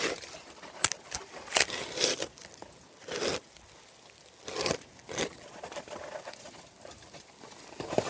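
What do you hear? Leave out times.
Footsteps crunching and scraping through fresh snow, uneven.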